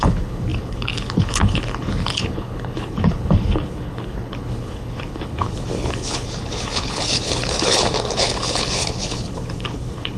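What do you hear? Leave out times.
A person biting and chewing a banana-shaped treat with a yellow coating and white centre.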